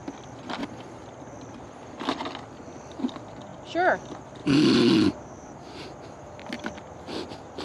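Small first aid kit being pushed and squeezed into a geocache jar, with scattered light knocks and rustles of handling. A short pitched vocal sound comes about three and a half seconds in, followed by a loud breathy burst lasting about half a second.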